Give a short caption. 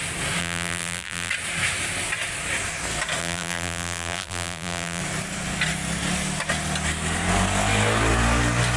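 Metal spatula clicking and scraping against a large steel wok as fried noodles are stirred, over a steady low hum.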